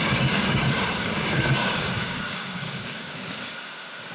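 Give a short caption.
Coaches of a passenger train passing at speed close by: the wheels run on the rails under a loud rushing noise.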